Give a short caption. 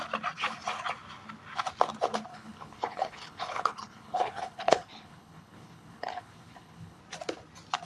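Cork sandal being flexed and turned in the hands: faint crackling and scratching of the cork straps and footbed against the fingers.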